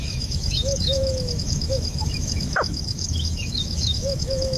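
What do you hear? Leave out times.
Grey francolin calling.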